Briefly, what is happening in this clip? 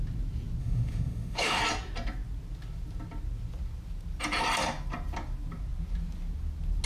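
Hand-cranked motorcycle scissor jack being wound up by its crank handle.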